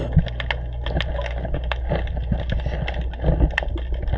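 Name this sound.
scuba bubbles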